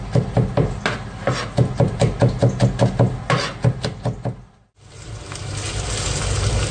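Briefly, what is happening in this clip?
Chef's knife chopping onion and garlic on a plastic cutting board: scattered knife strikes.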